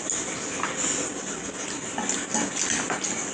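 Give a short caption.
Chopsticks clicking and tapping against ceramic plates during a meal.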